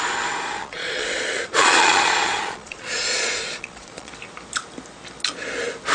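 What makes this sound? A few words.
noodle slurping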